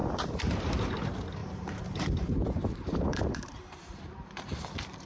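Handling noise from a phone being moved and propped up: rubbing and bumping on its microphone, with several sharp thumps and knocks in the first half, then a few lighter clicks.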